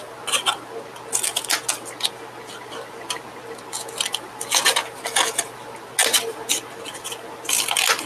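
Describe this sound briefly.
Scissors snipping through painted paper: a long run of short, irregular snips, some coming in quick clusters.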